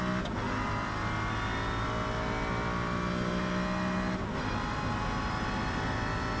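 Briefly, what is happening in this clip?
Koenigsegg One:1's twin-turbocharged V8 at full acceleration, heard from inside the cabin. The engine note climbs steadily and drops sharply at each upshift, and each gear lasts longer than the last as speed builds.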